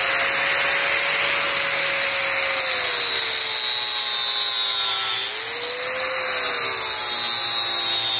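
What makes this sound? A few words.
angle grinder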